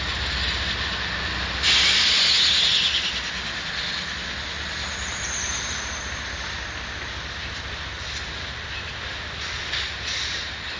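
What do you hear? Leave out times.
Freight train with GE diesel locomotives (two Dash 9s and an Evolution Series) approaching and passing, its engine drone and rail noise growing louder.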